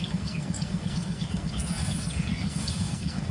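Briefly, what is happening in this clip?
Outdoor ambience around a goat herd in a grassy field, with no bleating.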